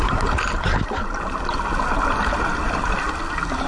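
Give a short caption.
Scuba regulator breathing heard underwater through a camera housing: hissing breaths and gurgling bursts of exhaled bubbles.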